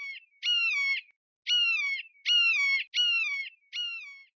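A bird's harsh, pitched calls, six in a row about half a second each, every call falling in pitch, with short clean gaps between them.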